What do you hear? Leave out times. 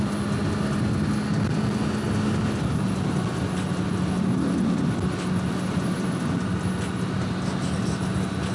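Motorcycle engine running at road speed, heard from a helmet-mounted camera under heavy wind noise.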